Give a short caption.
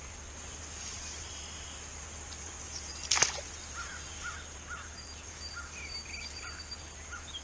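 Birds chirping now and then over a steady low rumble and a faint steady high hiss.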